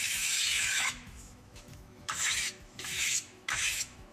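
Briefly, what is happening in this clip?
Stainless steel trowel scraping across clay plaster in six firm strokes, the first and last longest.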